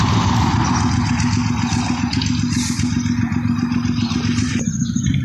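A motor running steadily, with a low, even rumble and a held hum; the sound changes abruptly about four and a half seconds in.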